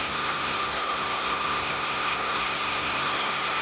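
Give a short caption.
Pneumatic air tool running with a steady hissing whine as it drives self-tapping engine mounting bolts up through the tractor frame. It runs in two bursts.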